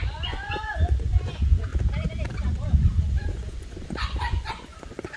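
Outdoor wind rumbling on the microphone, with a few short gliding calls about half a second in and scattered faint farmyard animal or voice sounds in the background.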